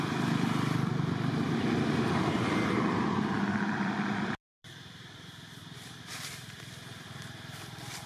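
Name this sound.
vehicle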